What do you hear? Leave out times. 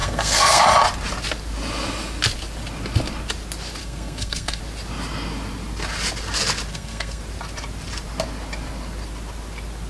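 Small handling sounds of masks being peeled off a plastic model aircraft with metal tweezers: scattered light clicks and scratches.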